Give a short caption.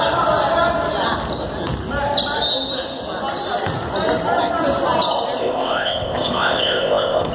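A basketball being dribbled and bouncing on a hardwood gym floor during live play, the knocks repeating irregularly, mixed with indistinct voices, all echoing in a large gymnasium.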